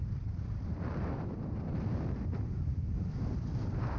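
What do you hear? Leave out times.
Wind buffeting a GoPro's microphone at skiing speed, a heavy low rumble.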